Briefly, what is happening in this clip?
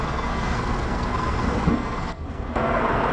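Truck's diesel engine idling steadily close by.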